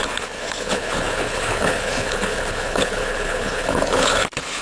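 Camera handling noise: scattered light taps and rustles at irregular intervals over a low background hiss, with the sound cutting out briefly near the end.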